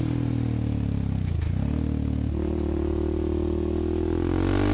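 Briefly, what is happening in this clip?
Husqvarna 630 supermoto's single-cylinder four-stroke engine, loud through an FF By Fresco slip-on exhaust with the dB killer removed, under way on the road. The revs climb and drop back over and over as the rider opens and closes the throttle.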